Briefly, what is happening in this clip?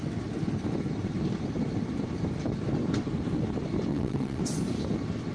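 Passenger train running along the track, heard from the coach's open doorway: a steady rumble of wheels and rushing air.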